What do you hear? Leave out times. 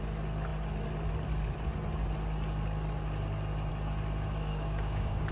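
A boat's engine running at a steady low hum while the boat cruises, with water and air rushing past.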